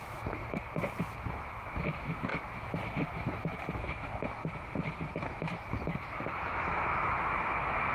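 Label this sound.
footsteps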